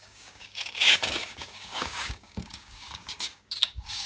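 Magazine pages being turned by hand: a few short paper rustles, the clearest about a second in and another near the end, with light taps of the paper.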